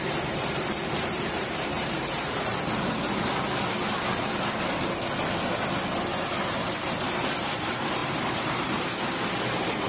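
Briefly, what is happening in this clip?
Blower-type rice thresher running steadily, its small engine driving the drum and fan by belt, with a constant rush of air from the blower.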